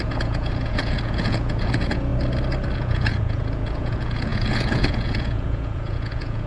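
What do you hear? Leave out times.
Honda ADV150 scooter's single-cylinder engine running steadily while riding a bumpy dirt track, with frequent small knocks and rattles throughout.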